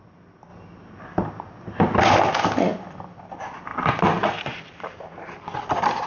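A picture-book page being turned close to the microphone: paper rustling with handling bumps, in three bouts starting about one and a half, three and a half and five and a half seconds in, the first the loudest.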